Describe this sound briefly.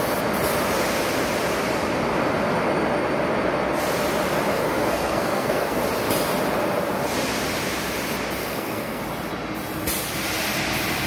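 Airless paint spray gun of a Tornado Tiger 60:70 sprayer spraying paint at high pressure: a loud, steady hiss, briefly dropping off a few times, with a steady hum underneath.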